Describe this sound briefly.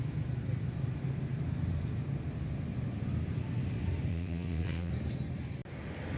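Steady low rumble of street traffic, motorcycle engines running.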